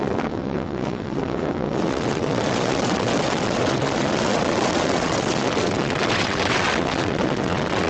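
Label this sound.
wind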